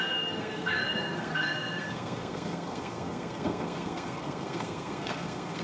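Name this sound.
train bell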